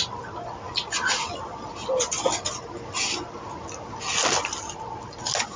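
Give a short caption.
A person biting and chewing soft, wet fruit: scattered soft smacks and clicks of mouth and hands.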